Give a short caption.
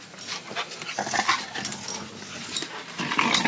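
Two dogs play-fighting.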